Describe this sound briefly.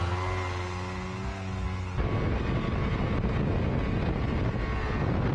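Two-stroke snowmobile engines running under way, with track and wind noise.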